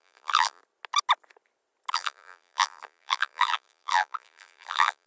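Fast-forwarded audio: a man's voice sped up into short, squeaky, chipmunk-like chattering bursts, about two a second, with dead silence between them.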